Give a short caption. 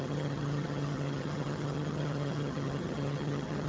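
Steady drone of a running machine tool and its oil pump unit.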